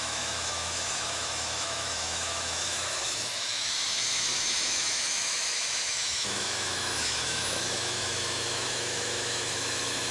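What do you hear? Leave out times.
Seven-inch angle grinder with an abrasive disc grinding into a cracked cast iron steam chest casting: a steady whine and rush of disc on metal, its pitch dipping and recovering several times as it is pressed into the work. The crack is being ground out to sound metal ahead of brazing.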